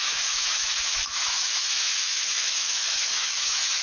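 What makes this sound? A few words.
frying food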